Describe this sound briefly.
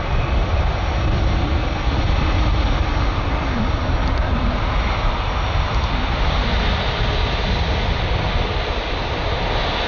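Jet engines of a taxiing Airbus A320 airliner at taxi power: a steady rumble with a thin whine, gradually getting quieter as it moves past.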